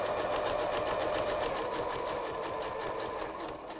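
Janome MC11000 computerized sewing machine stitching a seam at a steady speed: motor hum with a rapid, even clicking of the needle. It dies away near the end as the machine stops.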